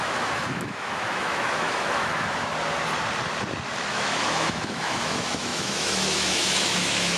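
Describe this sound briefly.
Street traffic noise with wind rushing on the microphone.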